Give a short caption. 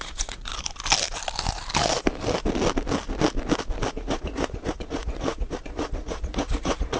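Crisp stacked potato chips being bitten and chewed close to the microphone.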